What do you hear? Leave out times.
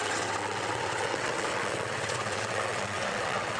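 Airbus (Eurocopter) AS-332B Super Puma helicopter flying low close by: a loud, steady rotor beat with the whine of its twin turboshaft engines, the pitch sagging and rising as it moves around before it settles into a hover.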